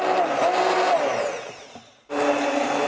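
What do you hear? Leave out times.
Electric stick blender running in a glass beaker of hot conditioner emulsion, blending the oil phase into the water phase. Its motor pitch wavers as it is worked through the mix.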